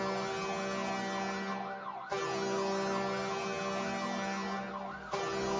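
Shawinigan Cataractes hockey goal horn: a loud arena horn holding a steady low chord, layered with a fast-wavering police siren. It is blasted three times, each blast restarting about two and five seconds in.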